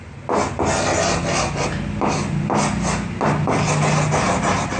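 Chalk on a chalkboard: a string of short scraping strokes and taps as lines, a spring coil and a block are drawn, starting about half a second in.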